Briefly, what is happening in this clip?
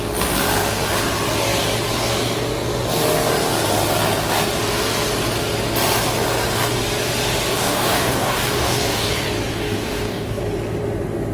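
A hand-held power tool running at a trench cut in the road.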